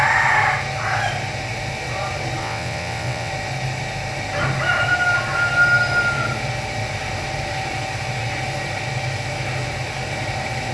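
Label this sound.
rooster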